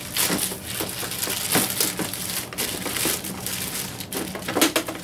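Clear plastic wrapping crinkling as it is pulled off a plastic carrying case: steady rustling with several sharper crackles.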